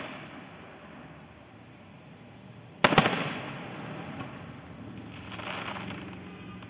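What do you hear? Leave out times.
Aerial fireworks shells bursting.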